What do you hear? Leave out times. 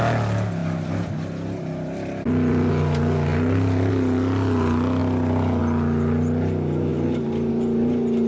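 Trophy Truck Spec off-road race truck engines running loud at high, fairly steady revs as the trucks pull away on dirt.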